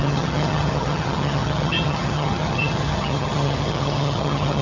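Steady low rushing noise of a swollen, fast-flowing river in flood, mixed with road traffic, with a couple of faint short beeps about two seconds in.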